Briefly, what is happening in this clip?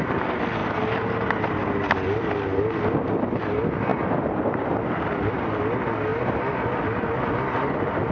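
Snowmobile engine running under throttle, its pitch wavering up and down as the sled rides over the snow.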